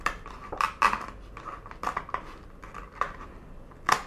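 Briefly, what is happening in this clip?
Scissors snipping through a stiff sheet of dried kombu (kelp): a run of short, crisp, irregular cuts.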